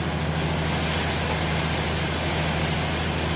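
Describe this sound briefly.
Log sawmill running steadily: a constant low machine hum under an even hiss, with no change in pitch or level.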